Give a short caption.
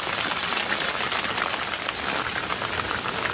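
Heavy rain falling steadily on the yacht's canopy and deck.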